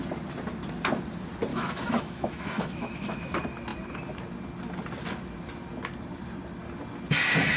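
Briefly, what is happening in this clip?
Electric train standing at a station, heard from the driver's cab: a steady low hum with scattered clicks and knocks.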